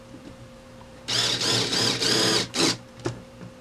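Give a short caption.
Cordless electric screwdriver driving screws into the back plate of a Beaver vending mechanism.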